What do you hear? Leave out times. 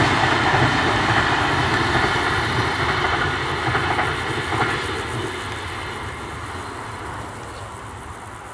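Passenger train hauled by a class 182 (Siemens Taurus) electric locomotive passing.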